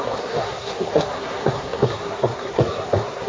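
Footsteps of someone walking at an even pace, about three steps a second, beginning about half a second in.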